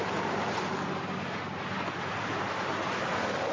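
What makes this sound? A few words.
rushing noise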